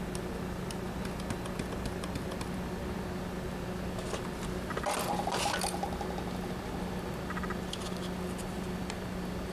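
Light clicks and taps of a 3D-printed plastic nacelle being handled against a plastic airframe, with a short cluster of louder plastic clacks about halfway through, over a steady low hum.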